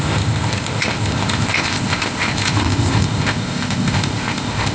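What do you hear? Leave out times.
Horse's hoofbeats as it moves on the lunge over sand arena footing, with a few sharp clicks.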